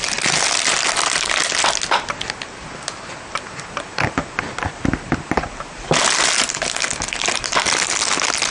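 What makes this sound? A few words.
plastic bag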